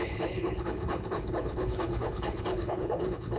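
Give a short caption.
A coin scratching the latex coating off a scratch-off lottery ticket in rapid back-and-forth strokes.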